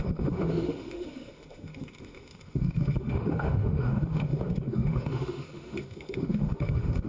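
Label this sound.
scuba bubbles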